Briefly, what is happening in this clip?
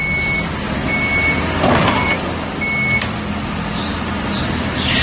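Pickup truck engine running low as it maneuvers, with a reversing beeper sounding short high beeps at uneven gaps.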